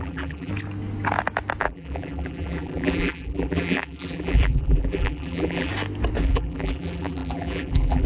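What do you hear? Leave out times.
Freezer frost crunching and scraping in irregular bursts.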